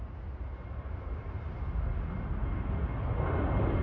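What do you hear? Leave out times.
British Airways Boeing 787's twin Rolls-Royce Trent 1000 turbofans at takeoff power as the airliner climbs out and passes overhead.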